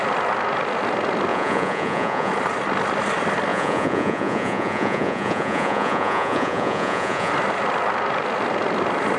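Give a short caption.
Several MH-60S Sea Hawk helicopters running on the ground with rotors turning: a steady din of turboshaft engines and rotor blades.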